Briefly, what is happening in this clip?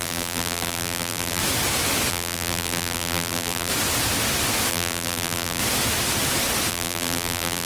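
A broad waterfall pouring steadily into its plunge pool.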